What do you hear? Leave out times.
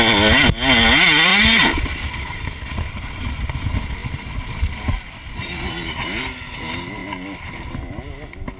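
KTM 125 SX two-stroke motocross engine revving hard, its pitch rising and falling again and again through the gears.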